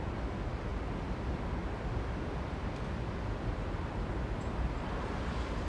Rua Taguá - Night
Night in São Paulo in one business day. #brasil #SAOPAULO #CENTRO #Hospitais #BRAZIL
- Liberdade, São Paulo - SP, Brazil, 3 May, 00:10